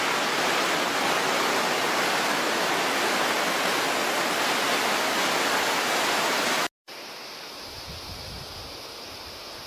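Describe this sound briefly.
Steady, loud rush of a mountain river and waterfall pouring over rocks.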